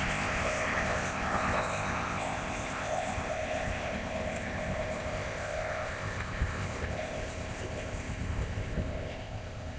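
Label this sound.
tractor engine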